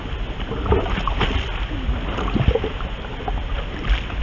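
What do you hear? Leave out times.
Water splashing and sloshing close to a hand-held waterproof camera as a swimmer paddles through a pool, over a steady rush of water.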